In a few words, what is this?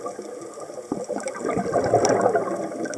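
scuba regulator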